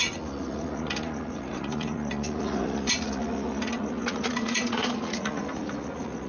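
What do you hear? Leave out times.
A wrench and hand tools clink against metal on the motorcycle a handful of times, in scattered sharp knocks. Under them run a steady hum that shifts pitch now and then and a continuous cricket trill.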